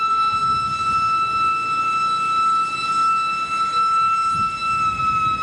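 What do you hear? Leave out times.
Steam locomotive whistle sounding one long, steady, high blast.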